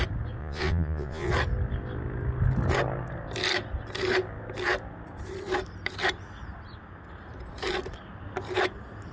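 Wide flexible putty knife scraping elastomeric patching compound across rough, weathered wood fascia board. It goes in a series of short, sharp strokes, irregularly spaced, with a longer pause about six and a half seconds in.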